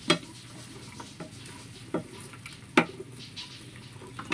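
Spatula stirring chicken pieces through a thick soy glaze in a stainless steel pan, knocking sharply against the pan four times, over a steady low hum.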